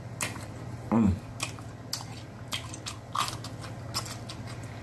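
Close-miked chewing of a mouthful of smoked pork loin, with scattered wet mouth clicks and smacks. There is a short hum of the voice about a second in.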